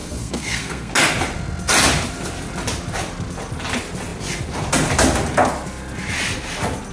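Matte black vinyl wrap film being pulled back off a car bonnet and handled, giving several short swishing rustles. The two loudest come sharply about a second and two seconds in, with softer ones later.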